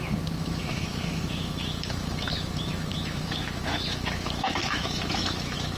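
Ghost mountain bike coming down a rutted dirt trail: tyres crunching over loose ground, with scattered clicks and knocks of the frame and chain, a sharp knock about four and a half seconds in, and the clatter growing louder as the bike draws near at the end.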